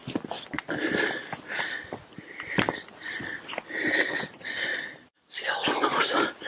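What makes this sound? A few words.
footsteps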